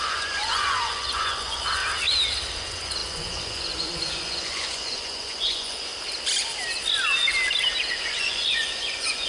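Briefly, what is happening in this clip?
Natural ambience of many small birds chirping on and off, over a steady high-pitched insect drone and a faint low rumble.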